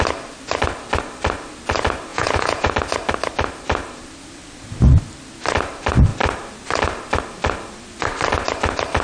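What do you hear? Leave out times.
Step-dance percussion: sharp, rhythmic taps and clicks of dancing feet.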